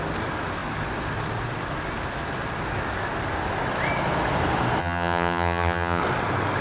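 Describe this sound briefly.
Street traffic with wind rush on the microphone of a moving electric scooter.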